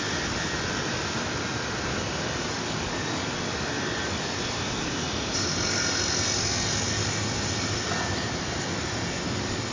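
A steady, even rushing noise with no breaks, which becomes brighter and hissier about five and a half seconds in.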